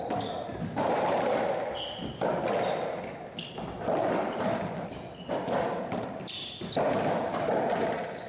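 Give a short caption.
A racquetball rally: the ball struck by racquets and hitting the court walls again and again, each hit ringing in the enclosed court, with short high squeaks of shoes on the court floor.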